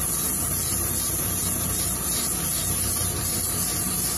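Emery cloth pressed against a brake rotor spinning on an Accu-Turn brake lathe: a steady high sanding hiss that starts abruptly just after the beginning, over the lathe's steady motor hum. The abrasive is putting a crosshatch (non-directional) finish on the freshly turned rotor.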